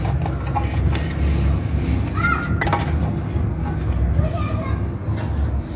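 Steady low background rumble with faint children's voices in the distance and a few light clicks of plastic toy furniture being handled and set down.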